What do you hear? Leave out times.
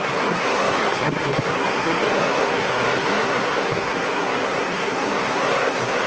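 Ocean surf breaking and washing in a steady roar of waves, with wind buffeting the microphone.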